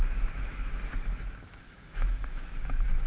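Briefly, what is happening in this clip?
Wind rumbling and buffeting over a helmet camera's microphone during a fast downhill mountain bike descent, swelling and dropping with the rider's speed, over the rolling noise of the tyres on a dry, packed-dirt jump trail.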